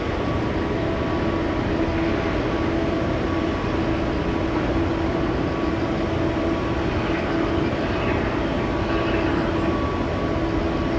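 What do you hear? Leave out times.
Steady mechanical drone of shipyard machinery.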